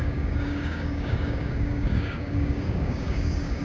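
Steady background hum with a constant low tone that stops about three seconds in, over a low rumble.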